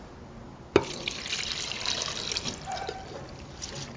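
Water poured into a pressure cooker onto chopped cabbage and rice. A knock about a second in, then a steady pouring trickle.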